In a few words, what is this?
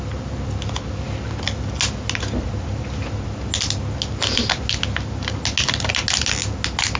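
typing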